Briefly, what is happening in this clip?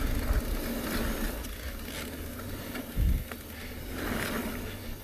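Electric mountain bike rolling fast down a dirt trail: a steady rumbling rush of tyres and wind on the action camera.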